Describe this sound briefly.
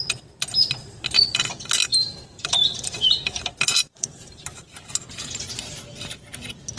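Hand tools and bolts clicking and clinking in irregular metal taps as the nuts and bolts of the engine support bracket are undone and lifted off.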